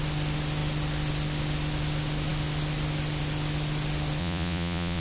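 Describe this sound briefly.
Steady hiss with a low electrical hum: the noise floor of an otherwise silent film transfer, with no other sound.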